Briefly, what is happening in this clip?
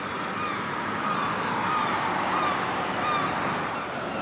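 Gulls calling again and again over a steady rush of strong wind.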